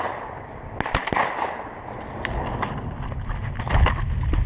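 Several sharp shotgun reports popping across the dove field, the loudest at the start, a quick cluster about a second in and another near the end, some trailing off in an echo. Low rustle and handling noise underneath.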